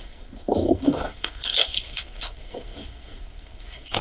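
Light metallic clicks and clinks as a tape measure and a 3.5 mm craft wire are handled while the wire is measured, with a cluster of clicks about a second in and a louder pair near the end.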